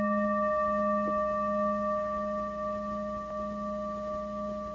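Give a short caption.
A single low bell-like tone, struck just before, ringing on and slowly fading, with a slow pulsing waver in its low note.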